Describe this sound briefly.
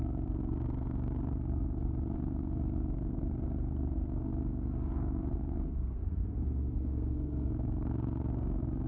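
Royal Enfield Continental GT 650's 648 cc parallel-twin engine and exhaust under way at a steady cruise.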